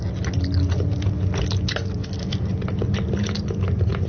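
Close-miked chewing of saucy noodles, a quick run of small wet clicks and smacks from the mouth.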